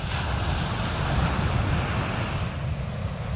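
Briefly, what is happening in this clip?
Surf breaking and washing up a sandy beach.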